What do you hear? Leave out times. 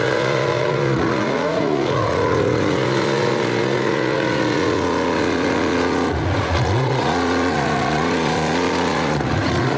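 GMC mega mud truck's engine revving hard through a mud pit, its pitch swinging up and down again and again as the throttle is worked, with mud and water thrown up by the tires.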